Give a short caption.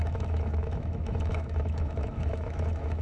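Mountain bike ridden fast down a dirt forest trail: steady wind rumble on a bike-mounted camera's microphone, with frequent rattles and knocks from the bike over bumps and roots.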